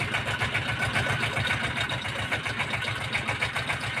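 A river trawler's engine running steadily on board, with a fast, even beat.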